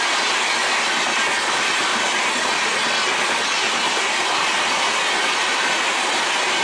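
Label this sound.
train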